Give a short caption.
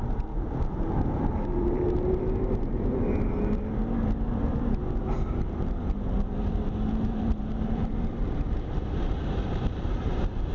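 McLaren 12C's twin-turbo V8 at speed, heard from inside the cabin as a steady loud rush of engine, tyre and wind noise.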